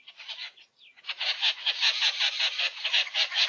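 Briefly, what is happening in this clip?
An animal call.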